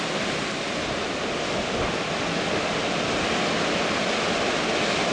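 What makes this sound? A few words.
ocean waves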